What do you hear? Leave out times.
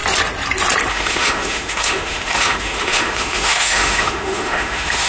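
Hands swishing and squeezing grasshoppers in water in a plastic basin as they are washed: repeated sloshing and splashing.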